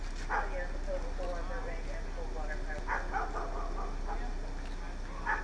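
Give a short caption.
A dog barking on and off, over indistinct voices and a steady low hum.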